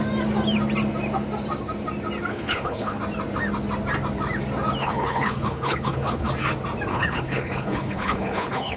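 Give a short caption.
A flock of young Light Sussex chickens, about ten weeks old, calling and clucking in many short overlapping calls.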